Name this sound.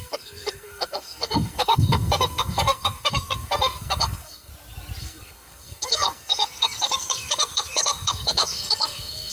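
chukar partridge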